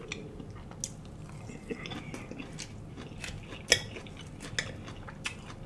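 Close-miked mukbang chewing and biting of salad, with scattered sharp crunches and mouth clicks, the loudest about three and a half seconds in.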